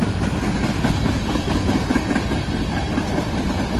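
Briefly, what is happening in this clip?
Covered hopper cars of a BNSF grain train rolling past, their steel wheels on the rails making a steady, low rolling noise.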